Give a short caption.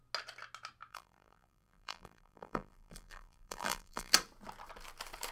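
Trading-card packs and their cardboard box being handled: a few light clicks and taps.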